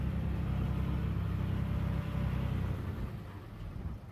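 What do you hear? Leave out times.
Diesel engines of heavy earthmoving machinery running steadily.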